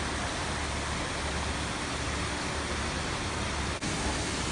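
Water running over the rocks of a small landscaped stream: a steady, even rush of splashing water, broken for an instant about four seconds in.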